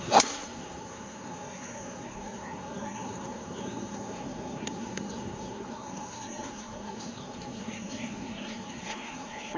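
A golf club strikes the ball off the tee with a single sharp crack about half a second in. Outdoor ambience follows: a steady high-pitched insect drone and scattered short bird chirps.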